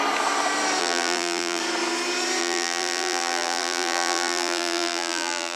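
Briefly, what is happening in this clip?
Radio-control Flyzone Acro-Wot aerobatic model plane in flight: its motor and propeller make a steady drone of several tones that glide up and down in pitch as it manoeuvres.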